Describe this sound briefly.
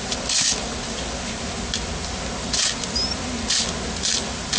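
Ground dove pecking at cracked corn and bread on a magazine page: irregular sharp taps of its bill on the paper, sometimes in quick pairs or triplets.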